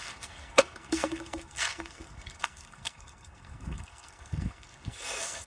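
Plastic water bottle being flipped: a sharp knock about half a second in as it lands, then scattered rustling, two dull thumps and a short hiss near the end.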